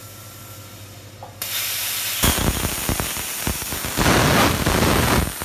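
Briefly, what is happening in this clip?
CNC plasma torch cutting 3/8-inch steel plate: the arc makes a steady, loud hiss.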